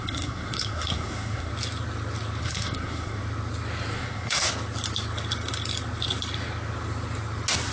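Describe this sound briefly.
Hard-boiled eggs being peeled by hand.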